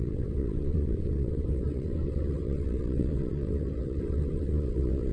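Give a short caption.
Steady low rumble of a tour boat's engine, heard from on deck.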